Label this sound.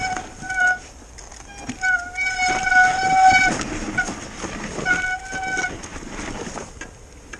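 bicycle brakes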